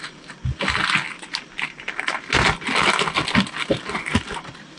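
Plastic packaging bags crinkling, mixed with scattered clicks of hard plastic toy parts being handled. A sharper knock comes about two and a half seconds in.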